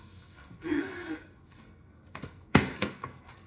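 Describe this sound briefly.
A plastic water bottle being flipped and landing upright on a countertop.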